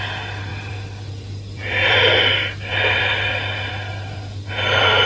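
A man breathing heavily close to the microphone, four breaths of about a second each, over a steady low hum.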